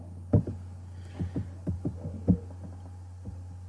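A computer mouse being handled while the page is scrolled: a handful of short, irregular clicks and soft knocks, over a steady low hum.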